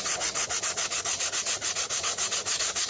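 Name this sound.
sandpaper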